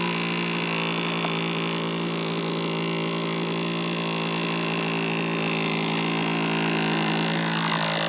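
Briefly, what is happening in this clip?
Engine of a large radio-controlled Su-31 model aeroplane running steadily at low throttle.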